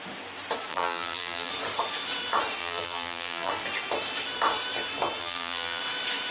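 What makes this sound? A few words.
wok ladle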